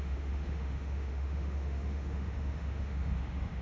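Steady low rumble of a moving car heard from inside the cabin: engine and road noise.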